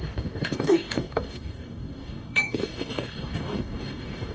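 Gloved hands rummaging through a cardboard box of odds and ends: scattered knocks, rustles and clicks, with one short ringing clink about two and a half seconds in.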